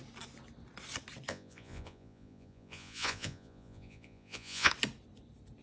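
Pokémon trading cards sliding against each other as they are flipped through one at a time, giving several short papery swishes a second or two apart.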